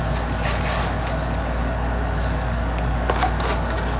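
Hands handling small plastic action-figure accessories: a few faint clicks and rustles over a steady low hum.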